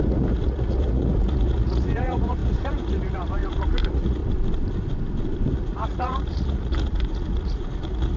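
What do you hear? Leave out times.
Wind buffeting the microphone of a bicycle-mounted camera, with the rumble of road-bike tyres on asphalt running steadily underneath.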